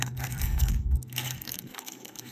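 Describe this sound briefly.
Foil wrapper of a Kinder Surprise chocolate egg crinkling and tearing as it is peeled off by hand.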